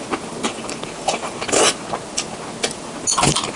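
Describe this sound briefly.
Close-miked chewing of a mouthful of spicy noodles.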